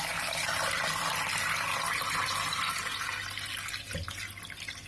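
Water poured from a small saucepan into a stainless steel pot over slabs of pork fatback, splashing steadily; the stream thins and fades away over the last couple of seconds.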